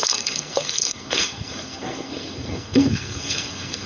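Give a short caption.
A few short, separate wet squelching sounds and light knocks, spaced irregularly.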